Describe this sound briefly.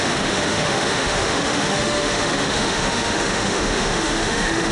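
Steady, even rushing noise of aquarium hall ambience, with no distinct events.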